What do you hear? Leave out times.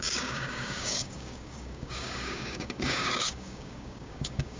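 Felt-tip marker drawing on paper: scattered scratchy strokes.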